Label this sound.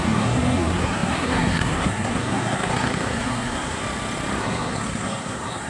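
vehicle engine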